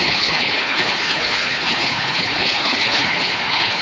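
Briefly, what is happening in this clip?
Loud, steady rushing noise of a passenger train running at speed: wheels rolling on the rails and wind streaming past the open carriage window.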